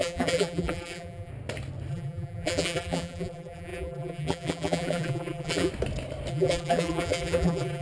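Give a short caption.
Paintball markers firing: rapid strings of sharp pops, coming in several bursts, over the rustle of a player moving.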